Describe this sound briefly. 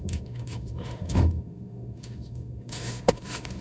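Handling noise: scattered soft rustles and clicks as plush toys are moved about and the phone is carried.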